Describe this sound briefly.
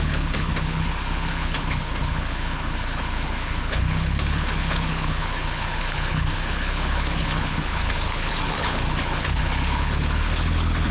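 Ford Bronco's engine running low and steady as the SUV crawls over a rutted dirt trail.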